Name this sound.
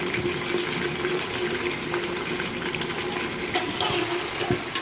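frying meat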